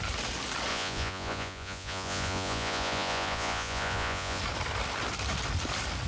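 Skis scraping and hissing over groomed snow in swishes that swell and fade, with wind buffeting the microphone in a steady low rumble.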